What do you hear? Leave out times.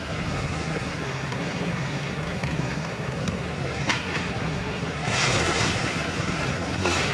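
A heavy engine running steadily with a low hum.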